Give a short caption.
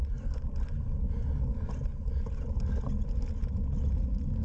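Steady loud rumble of wind and rolling noise on a cyclocross bicycle's onboard camera.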